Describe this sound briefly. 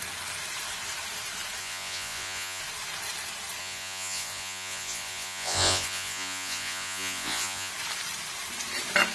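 Oil sizzling steadily as chopped garlic, green chillies and curry leaves fry in an iron kadai. A spoon stirs them.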